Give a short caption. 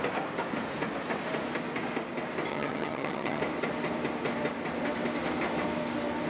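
Heavy diesel machinery running with a steady drone while a tracked excavator loads demolition rubble into a steel dump truck body, the rubble clattering in rapid knocks.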